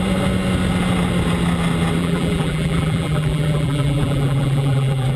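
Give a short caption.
Yamaha R1's inline-four engine heard onboard, running steadily under the rush of wind. Its pitch drifts slowly and steps abruptly a few times as gears change.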